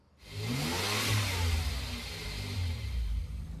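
BMW 435i coupe's turbocharged inline-six accelerating past: the engine note rises to a peak about a second in and then falls away, under a rush of tyre and wind noise.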